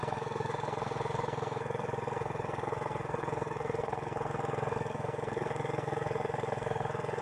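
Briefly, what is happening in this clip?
Small petrol engine driving a water pump, running at a steady speed.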